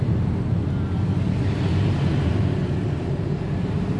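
Car driving, heard from inside the cabin: a steady low rumble of engine and tyre noise, with a faint hiss swelling about two seconds in.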